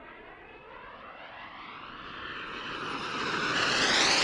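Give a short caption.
Jet Central Mammoth model jet turbine powering a radio-controlled Xtreme A.R.F. Vixen on a fast low pass.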